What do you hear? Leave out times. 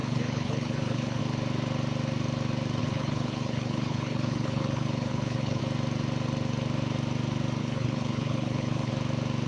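An engine running steadily nearby, an even low drone with a slight regular pulse and no change in speed.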